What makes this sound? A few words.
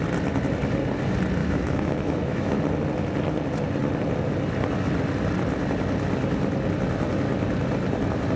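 car engine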